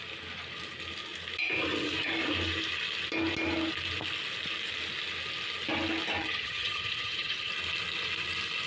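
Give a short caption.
Ginger paste and ground spices frying in hot oil in a pressure cooker: a steady sizzle, with a spoon stirring and knocking against the pot a few times.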